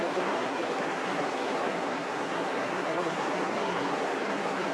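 Restored Jenny exhaust fan running: a steady rush of air from the spinning blade over a low, even motor hum, running smoothly without vibration.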